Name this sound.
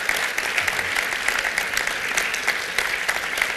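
applause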